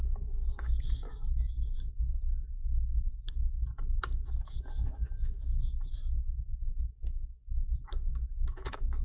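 Small precision screwdriver driving in the tiny screws that hold a MacBook Air's CPU fan: scattered light clicks and short scratchy scrapes of metal on metal, over a steady low rumble.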